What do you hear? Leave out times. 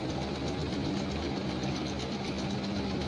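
Textile fabric-processing machinery running steadily: a continuous mechanical hum and whir with a fast, even clatter.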